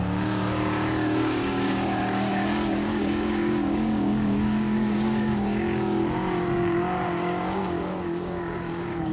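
Loud, steady engine of the Big Willys Formula Offroad buggy under full load as it climbs a steep gravel wall, the note easing slightly about six seconds in.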